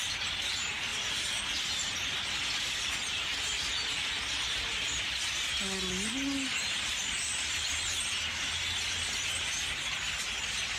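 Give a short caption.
A large flock of birds calling all at once from the trees, a dense, steady chatter with no pauses.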